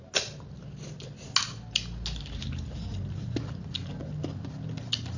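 Close-up eating sounds: chewing a mouthful of rice and cooked snails, with a few sharp mouth smacks or clicks.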